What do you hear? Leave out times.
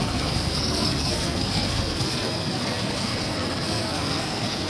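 Spa jets churning and bubbling the water in a steady rush.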